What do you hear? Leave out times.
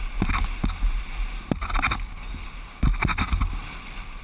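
Mountain bike descending a rough gravel downhill trail: steady wind rush on the action camera's microphone and tyre rumble.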